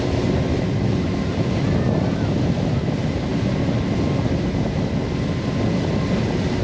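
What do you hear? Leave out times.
Wind buffeting the microphone over the churning water of a motorboat's wake, with the boat's engine running steadily underneath.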